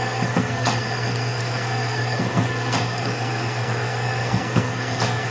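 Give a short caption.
Hardinge DSMA automatic turret lathe running and cutting bar stock under flood cutting oil.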